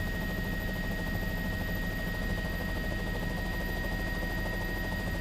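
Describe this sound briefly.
Helicopter engine and rotor noise heard from inside the cabin.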